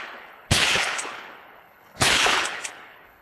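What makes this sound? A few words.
rifle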